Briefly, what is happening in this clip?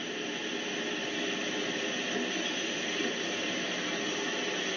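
N-gauge model of a DRG class E 44 electric locomotive running past with a freight train: a steady whir from its motor, with the wagons' wheels rolling on the track.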